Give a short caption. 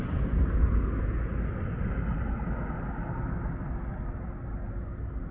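Street traffic.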